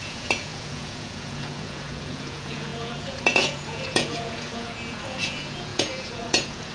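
Spatula clinking and scraping against a wok as whole fried fish is turned in simmering dark soy sauce, about six sharp clinks over a steady sizzle.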